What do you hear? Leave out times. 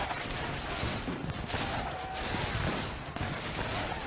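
Rapid, continuous gunfire, with shots overlapping in dense volleys and no pause.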